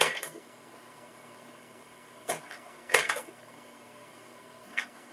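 Rotary-tray (carousel) slide projector changing slides: three mechanical clack-clunk slide changes, each a quick double click, about two and a half seconds apart, over a steady low hum.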